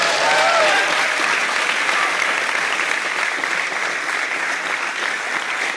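Large audience applauding loudly, with a few whoops and cheers in the first second.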